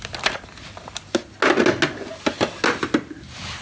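Clear plastic organiser drawer and the plastic-wrapped pens in it being handled: a string of light plastic clicks and knocks with some crinkling of packaging, the loudest knock about one and a half seconds in, as the drawer is pushed shut.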